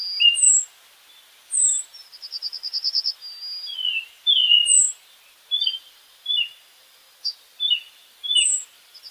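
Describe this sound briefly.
Several small songbirds singing and chirping.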